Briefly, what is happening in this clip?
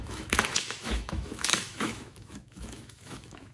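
Hands stretching and pressing glossy slime mixed with clay.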